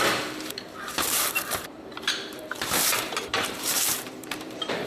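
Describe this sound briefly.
Repeated irregular clanks and knocks of heavy metal four-cup rice-cake moulds: the moulds are flipped, their lids opened and shut on the gas burners, and one is knocked against a tray to turn out the baked glutinous rice cakes.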